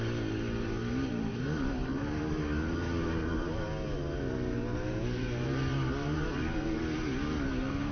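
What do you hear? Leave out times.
A 1981 Yamaha YZ250's two-stroke engine revving hard, its pitch climbing and dropping again and again as the bike is ridden through a motocross race.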